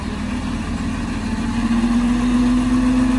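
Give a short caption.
Heavy diesel engine of earthmoving equipment running hard under load.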